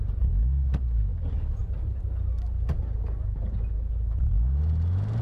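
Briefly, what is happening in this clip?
UAZ-315195 Hunter's engine running under load off-road.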